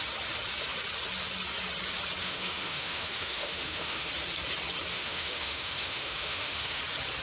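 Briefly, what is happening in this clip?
Small rock waterfall in a garden water feature.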